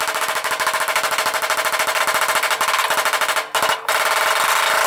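Air hammer rapidly hammering on the steel rear body panel of a 1955 VW panel van from the inside, knocking out a dent. It runs in one fast, steady stream of blows, stopping briefly a little over halfway through and then starting again.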